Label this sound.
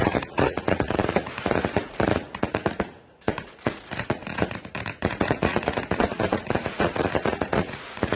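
firework cake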